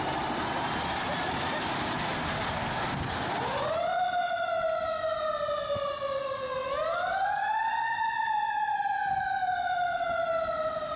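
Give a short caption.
Santa Monica Fire Department Engine 1's siren sounding as it responds.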